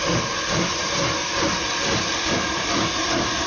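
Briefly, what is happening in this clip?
Southern Railway USA class 0-6-0 tank engine No. 30065 starting a train.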